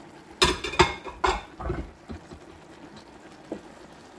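Slotted spatula knocking and scraping against a large skillet while stirring chunks of carrot and potato into a chicken stew: a few sharp clattering knocks in the first two seconds, then softer scrapes.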